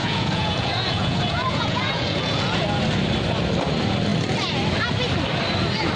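Crowd of many people talking and shouting over one another, with a steady low rumble of motorbike engines underneath.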